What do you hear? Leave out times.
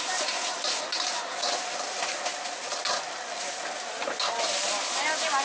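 Metal ladle scraping and clanking against a wok as egg fried rice is stir-fried, over a steady sizzle.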